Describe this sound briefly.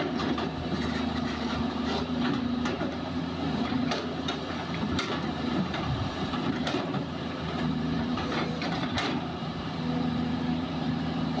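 Kobelco SK200 excavator's diesel engine running steadily under load as it digs sand and loads a dump truck.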